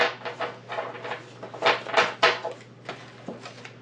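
Foil trading-card booster-pack wrapper crinkling and the cards rustling as they are pulled out and handled, in several short rustles.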